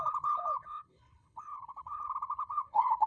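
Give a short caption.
Crossbred zebra dove (perkutut krosing) cooing.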